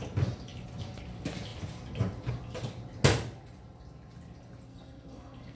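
Stainless steel pet drinking fountain trickling steadily, its water streams falling into the bowl, over a low steady hum. Several light knocks and splashes come as a cat paws at the spout, ending in a sharp knock about three seconds in.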